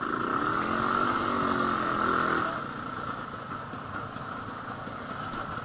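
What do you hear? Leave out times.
Jawa 250/353's single-cylinder two-stroke engine under way.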